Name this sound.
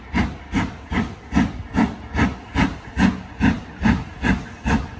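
steam locomotive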